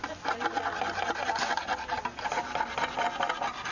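Can opener cutting around the rim of a large catering-size tin can: a continuous rasping, grinding metal-on-metal sound that eases off near the end.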